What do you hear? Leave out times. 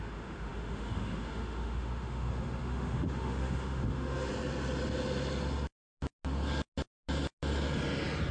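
Heavy vehicle engines running steadily with road traffic noise, heard through a phone's microphone.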